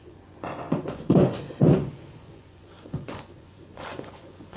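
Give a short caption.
Handling noises as a pair of tights is put down on a side table and another pair picked up.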